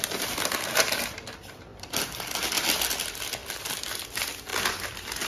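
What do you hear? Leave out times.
Hands folding and wrapping a banana-leaf rice parcel (pothichoru): irregular crinkling and rustling of the leaf and its wrapping.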